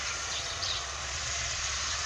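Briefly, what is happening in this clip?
Euro Ford 5880 tractor's diesel engine running steadily under load while pulling a disc harrow through dry soil, growing louder as the tractor comes closer.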